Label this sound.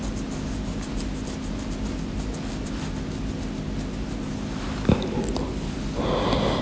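room tone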